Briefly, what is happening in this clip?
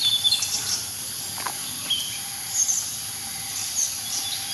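Outdoor ambience.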